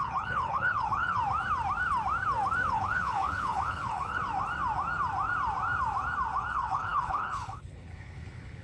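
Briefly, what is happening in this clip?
Fire engine siren on a fast yelp.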